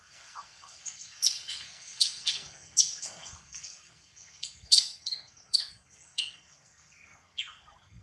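A series of short, high-pitched animal chirps, about a dozen, spaced irregularly, with a couple of longer gliding calls near the end.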